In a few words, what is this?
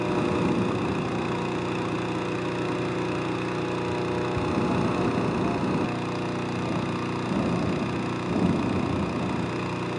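balloon burner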